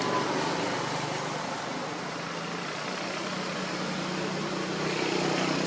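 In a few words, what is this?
vehicle engine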